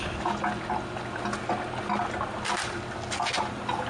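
Handling noises as a person moves about and takes hold of a pool pump motor: light clicks, then two pairs of short scuffing slaps about a second apart near the end.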